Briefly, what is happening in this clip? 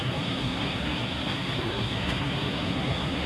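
Shallow stream flowing with a steady, even rush of water, broken by a few faint ticks.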